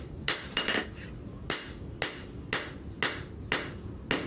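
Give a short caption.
Hand hammer forging a hot leaf-spring steel knife blade on a steel post anvil.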